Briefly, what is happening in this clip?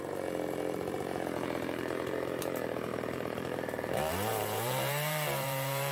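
Chinese-made two-stroke chainsaw running at high revs and cutting wood, its revs dipping sharply and recovering several times.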